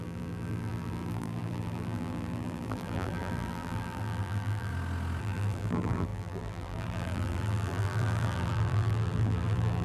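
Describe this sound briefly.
Toyota Land Cruiser's engine pulling and revving as the SUV is driven over a rough dirt trail, its pitch rising and falling with the throttle.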